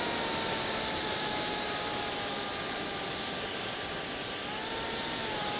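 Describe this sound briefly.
Theory W flying wing's electric motor spinning a 5045 bullnose propeller, heard from the onboard camera over wind rush. The whine slowly falls in pitch as the motor slows.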